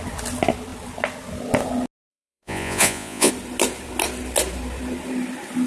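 Freshly activated slime being stirred with a spoon in a plastic bowl, giving a few scattered clicks. After a brief gap of silence, the slime is kneaded by hand and gives a run of sharp clicks and pops, about two a second, over a faint steady hum.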